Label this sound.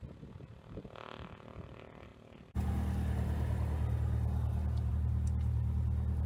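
light aircraft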